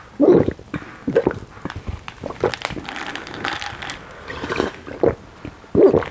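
Close-miked gulping as a person swallows an iced drink from a glass, with several loud gulps. In the middle, while the glass is lowered, there is a softer stretch of crackling and clicking.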